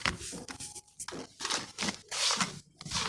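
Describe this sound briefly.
Hands crumbling and squeezing a gritty charcoal-and-sand mixture.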